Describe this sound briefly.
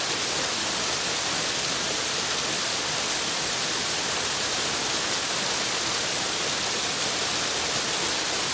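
Thin waterfall cascading down a rock face: a steady rushing hiss of falling water.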